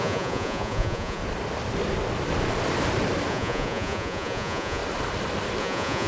Bali Dist., New Taipei City - the waves
Sound of the waves
Zoom H2n MS+XY
New Taipei City, Linkou District, 西部濱海公路